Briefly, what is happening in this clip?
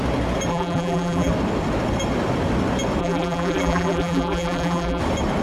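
Hong Kong double-deck electric tram running past at close range, its steel wheels rolling on the rails.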